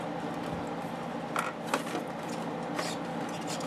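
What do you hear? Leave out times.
Plastic handlebar cover of a BMW K1200LT being worked loose by hand: a few scattered plastic rubs and clicks over a steady low hum.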